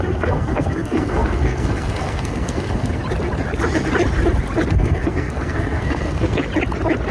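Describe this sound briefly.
A large flock of ducks quacking continuously, mixed with some honking calls.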